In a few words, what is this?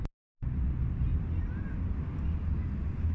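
ambient noise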